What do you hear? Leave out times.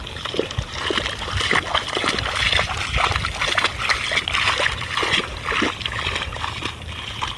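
Wet mud and shallow water sloshing and splashing as a long-handled hoe is pushed and dragged through a flooded rice seedbed to level it, in a run of short, irregular splashes.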